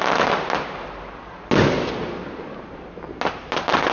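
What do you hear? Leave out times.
Aerial firework display: shells bursting in quick succession, a string of sharp bangs with crackling between them.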